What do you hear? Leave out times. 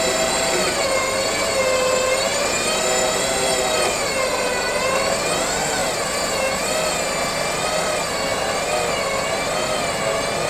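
Truck-mounted winch motor whining as it pulls a Smart car up loading ramps.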